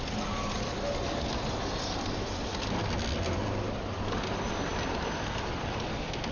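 Model train running on the layout's track: a steady rumble and rattle with a few faint clicks.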